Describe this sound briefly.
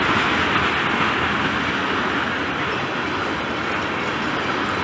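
Freight train of tank cars rolling past, its steel wheels running on the rails in a steady rumble.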